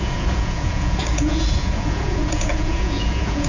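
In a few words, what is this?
mouse clicks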